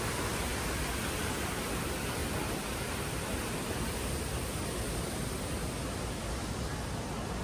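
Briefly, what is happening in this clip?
Large waterfall crashing into a rocky canyon pool, heard up close as a steady, even rush of falling water that never lets up.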